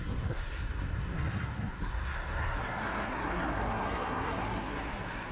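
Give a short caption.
Wind buffeting the microphone of a camera on a moving bicycle, a steady rumble.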